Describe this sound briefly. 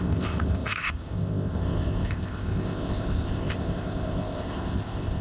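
Boat engine running steadily while rope is hauled in over a pot hauler.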